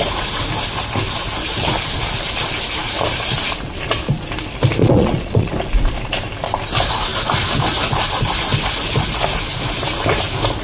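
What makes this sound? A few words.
hands rubbing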